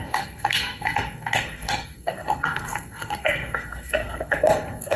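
Giant schnauzer crunching a bone between its teeth: a steady run of sharp cracking crunches, about two or three a second, the loudest a little before the end.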